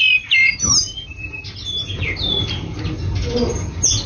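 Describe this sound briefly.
Blue flycatcher (tledekan) singing.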